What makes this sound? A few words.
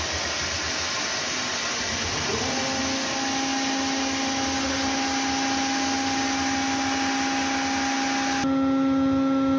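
winch motor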